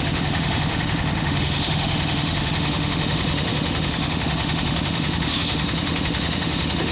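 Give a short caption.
Yanmar SV08 mini excavator's diesel engine running steadily under hydraulic load while it digs, with a few sharp metallic clanks from the bucket.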